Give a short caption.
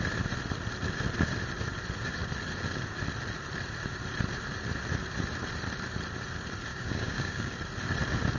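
Motorcycle cruising at expressway speed: steady engine and road noise with wind rushing over the microphone. The wind swells into louder gusts several times, from a strong crosswind.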